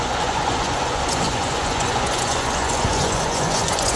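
Steady rain falling, an even hiss, with scattered sharp taps that grow more frequent near the end.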